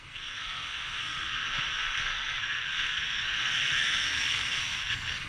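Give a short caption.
Snowboard sliding and carving on groomed snow: a steady scraping hiss from the board that swells and fades with the turns, over a low wind rumble on the microphone.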